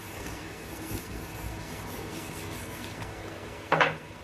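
Whiteboard duster rubbing across the board, wiping off marker writing, a steady scrubbing noise for about four seconds.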